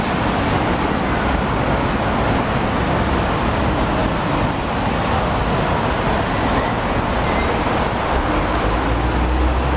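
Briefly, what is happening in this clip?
Steady outdoor city background noise with a heavy low rumble, like traffic or wind on the microphone.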